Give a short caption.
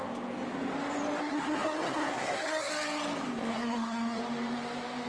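Lamborghini Gallardo V10 engine accelerating down a straight, its note climbing slowly in pitch.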